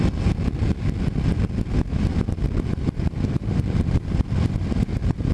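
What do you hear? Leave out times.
A Honda CBR250R single-cylinder sport bike cruising at steady highway speed. Heavy wind rush on the onboard microphone runs over the engine and road noise as a loud, steady low rumble.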